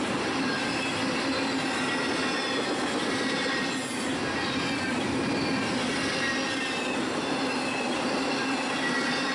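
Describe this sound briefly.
Double-stack intermodal freight train rolling past close by: a steady noise of steel wheels on rail, with high flange squeals coming and going throughout and a few sharp clicks from the wheels and cars.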